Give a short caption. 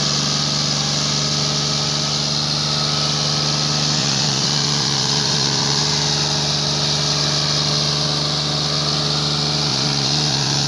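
John Deere 5039D tractor's three-cylinder diesel engine running hard at a steady pitch, pulling under heavy load while its rear tyres churn through loose dirt.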